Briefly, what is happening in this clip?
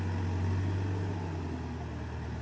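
Case 580 backhoe loader's diesel engine working under load, its speed rising and falling again and again as the machine pushes earth and rock.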